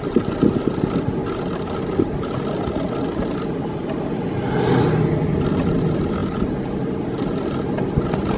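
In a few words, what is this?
wind, car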